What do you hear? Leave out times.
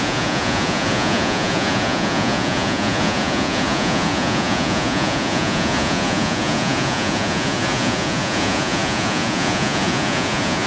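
Heavy sea surf breaking on a concrete-block breakwater and the shore, heard as a continuous, even rush of water with no separate crashes standing out.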